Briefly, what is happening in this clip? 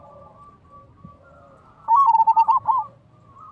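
Local zebra dove (perkutut) cooing.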